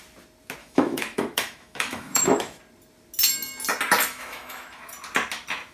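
A metal spoon knocking and scraping against a bowl. Then ceramic bowls clatter and grate against each other as one is set down on a stack and another is picked up, with a short squeal or ring in the middle of the clatter.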